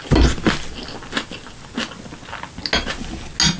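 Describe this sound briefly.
A person eating with a spoon: chewing and mouth noises, a spoon and a wooden bowl handled against dishes, and several sharp knocks of tableware.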